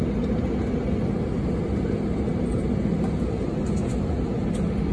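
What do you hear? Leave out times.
Airbus A320 cabin noise while taxiing: a steady low rumble from the jet engines at taxi power, with a faint steady high whine over it, heard from inside the cabin.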